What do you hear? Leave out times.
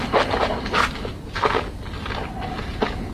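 A sip of bourbon from a tulip-shaped nosing glass, held and worked around the mouth while tasting: a string of soft, irregular wet mouth clicks and lip smacks.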